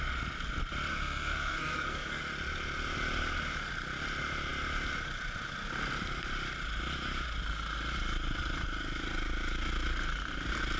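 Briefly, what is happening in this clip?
KTM enduro motorcycle engine running under constantly changing throttle, rising and falling as the bike is ridden over a rough dirt trail.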